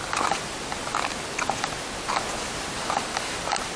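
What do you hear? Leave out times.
Footsteps crunching on dry ground.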